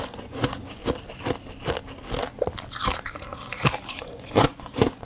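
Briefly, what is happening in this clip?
Close-miked crunching and chewing of flaky freezer frost, bite after bite.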